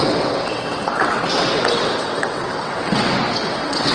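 Scattered light ticks of table tennis balls hitting bats and tables, over the general noise of a large hall.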